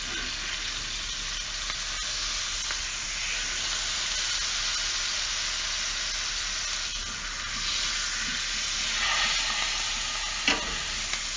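Bone-in venison neck roast sizzling steadily as it sears in smoking-hot canola oil in a cast iron skillet, with a single knock near the end.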